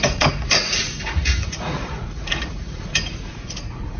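Small metal clicks and clinks as M6 hex bolts, washers and nylock nuts are handled and fitted through a metal mounting bracket. There is a quick run of sharp clicks in the first second, the loudest just under a second in, then a few scattered ones.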